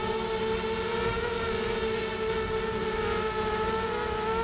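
ZMR250 quadcopter's 2300 kV brushless motors and propellers whining steadily as it flies, heard from its onboard camera, the pitch holding nearly constant with slight wavers.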